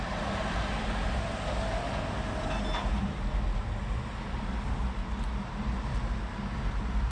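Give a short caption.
Wind buffeting the microphone of a bike-mounted camera while riding, a heavy steady low rumble, with road traffic passing now and then.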